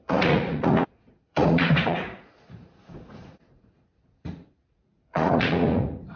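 Pool cue and billiard balls on a pool table: about half a dozen sharp clacks and knocks, several trailing off in a short rumble as the balls roll and drop.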